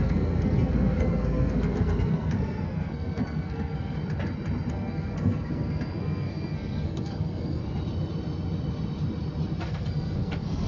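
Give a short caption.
LiAZ 5292.65-03 bus heard from inside the cabin while under way: steady engine and road rumble with whining drivetrain tones and scattered rattles. The tones dip in pitch early.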